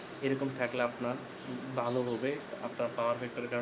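A man speaking, in a lecturing manner, with short pauses between phrases.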